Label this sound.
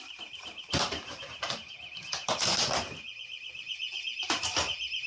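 personal alarm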